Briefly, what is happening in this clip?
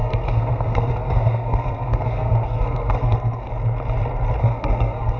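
Steady rumble of wind and road vibration picked up by a handlebar-mounted GoPro Hero 4 on a moving bicycle, with faint scattered clicks from bumps.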